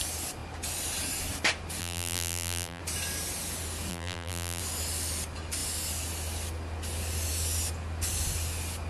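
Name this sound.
spray can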